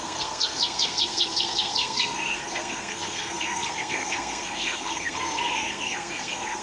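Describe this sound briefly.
Bush ambience: insects drone steadily and high while birds chirp throughout.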